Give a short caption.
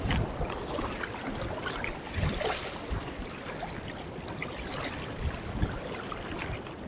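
Fast river current rushing and churning along the shore, a steady watery noise, with a few dull low thumps scattered through it.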